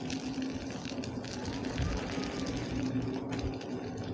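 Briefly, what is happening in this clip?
Riding an InMotion V10F electric unicycle: a steady hub-motor hum under wind and tyre noise, with scattered light clicks and a few low thumps.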